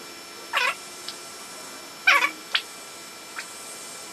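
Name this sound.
animal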